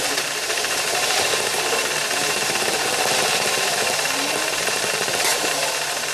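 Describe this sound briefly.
Steady faint hiss with a few light clicks and scratches as a pyrography pen's hot tip is worked over a pine board.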